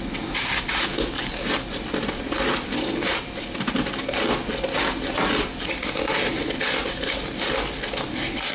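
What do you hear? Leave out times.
Close-up crunching bites and chewing of deep-freezer frost (humidifier frost), a run of sharp crisp crunches.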